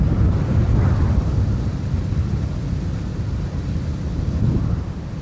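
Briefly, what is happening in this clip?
Low steady rumble of wind and a pickup truck's engine.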